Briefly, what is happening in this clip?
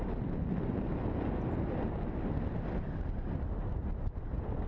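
Loud, steady wind noise from the airflow buffeting the microphone of a pole-mounted action camera in flight under a tandem paraglider.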